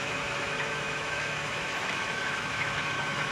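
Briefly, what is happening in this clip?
New Holland T7.210 tractor's six-cylinder diesel engine running steadily under load while pulling a reversible plough through stubble.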